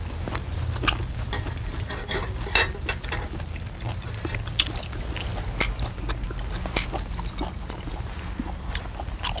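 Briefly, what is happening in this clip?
Scissors, metal tongs and chopsticks clicking and clinking against a large shallow cooking pan as seafood is cut and served, with eating noises.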